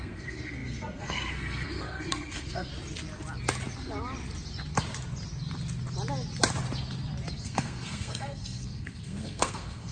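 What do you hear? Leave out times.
Badminton rackets hitting a shuttlecock in a rally.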